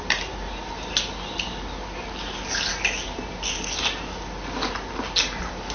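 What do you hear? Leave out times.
Biting into and chewing a boiled bamboo shoot close to the microphone: a scatter of short, crisp clicks and mouth sounds over a faint steady low hum.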